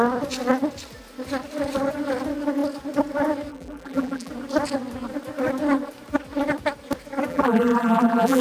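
Honey bees in flight buzzing loudly close by, many at once. Individual bees pass with a rising and falling pitch, over a few light clicks.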